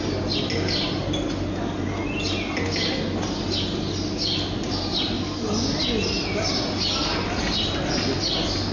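A small bird chirping over and over, short falling notes coming about one or two a second, over a low steady background hum.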